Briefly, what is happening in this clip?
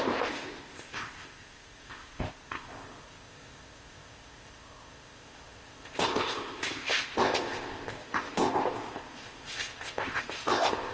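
Tennis balls struck by rackets and bouncing on an indoor hard court: sharp pops with an echo from the hall.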